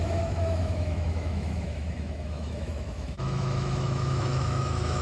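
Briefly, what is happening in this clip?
Diesel freight locomotives passing, with a low engine rumble and rail noise. In the later part a multi-chime locomotive air horn sounds several blasts of varied length. The sound changes abruptly between shots.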